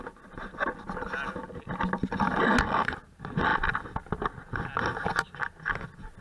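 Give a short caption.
Close handling noise of an action camera being fixed in place: irregular scraping and rubbing of a hand, sleeve and clamp against the camera.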